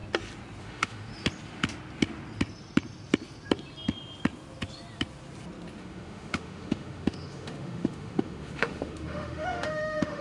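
A round stone held in the hand pounding walnuts in a wooden bowl, a steady run of sharp knocks about three a second as the nuts are crushed. A rooster crows near the end, with faint bird chirps.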